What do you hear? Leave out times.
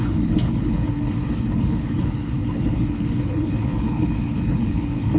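Running noise inside the passenger cabin of the Thunderbird limited express electric train at speed: a steady low rumble of wheels on rail.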